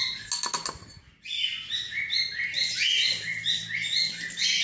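A metal spoon clinks against a plastic cup as thick hand-feeding formula is stirred, for about the first second. Then small birds chirp in a rapid run of short, high repeated notes.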